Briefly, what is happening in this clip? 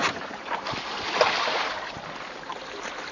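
Wooden boat moving slowly along a shallow creek bank.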